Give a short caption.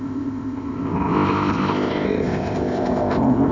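Supercharged Lamborghini Gallardo LP560-4 V10 accelerating hard as it drives away.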